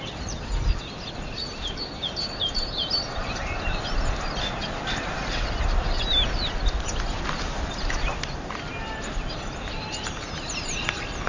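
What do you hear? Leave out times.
Small birds chirping outdoors: many short, high chirps scattered throughout.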